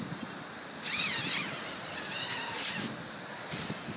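Nylon tent door zipper being unzipped, a hissy rasp about a second in, followed by rustling of the tent fabric, with wind on the microphone.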